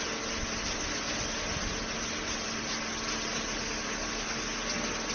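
Horizontal hydraulic baler and shredder line running: steady machine noise with a constant hum in a few fixed tones.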